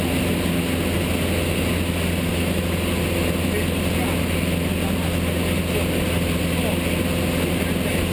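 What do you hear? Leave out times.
Single-engine light aircraft's piston engine and propeller droning steadily in flight, heard from inside the cockpit: a loud, even low hum with a few steady pitched tones above it.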